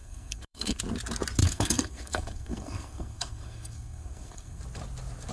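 Hands handling a vehicle wiring harness at the steering column: small clicks and rustles of plastic connectors and wires, with a cluster of sharper clicks about one and a half seconds in.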